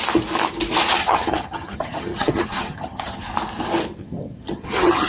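Parchment paper rustling and crackling as it is handled and laid back over a diamond painting canvas, with scattered light clicks and a louder rustle near the end.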